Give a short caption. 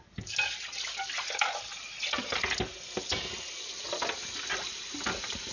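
Kitchen tap running into a stainless steel sink, the water falling onto boiled cabbage leaves in a steel bowl.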